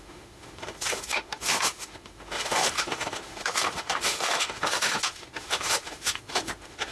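Clear plastic blister packaging crinkling and crackling as it is opened by hand and a white plastic violin bowing guide is pulled out of it, in a run of irregular crackles and clicks. A sharp click about a second in is the loudest sound.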